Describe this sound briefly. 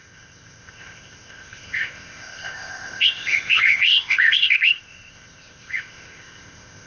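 Red-whiskered bulbul singing.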